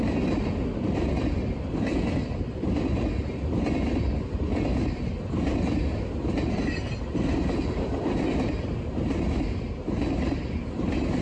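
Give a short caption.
Ethanol tank cars of a freight train rolling past close by: a steady low rumble of wheels on rail with an even, repeating clatter as the wheel sets pass.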